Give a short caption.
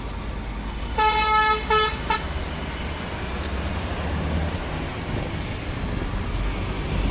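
A single-tone vehicle horn honking.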